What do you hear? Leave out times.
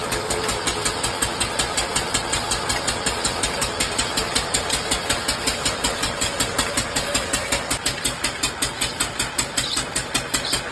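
Noodle-making machine with a belt-driven pulley running steadily.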